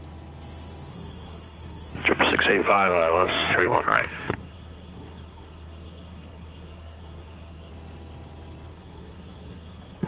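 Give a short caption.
Steady drone of a Van's RV-8's piston engine and propeller in the cockpit, cruising evenly on a low approach.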